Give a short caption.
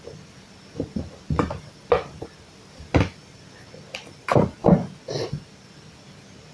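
Kittens pawing and batting at a cardboard box and its torn flap.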